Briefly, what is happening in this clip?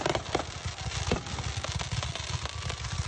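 Fireworks display: aerial shells bang and crackle as they burst, coming in rapid volleys.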